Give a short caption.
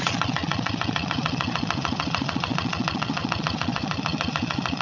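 Kubota G1000 hand tractor's diesel engine running steadily at a constant speed.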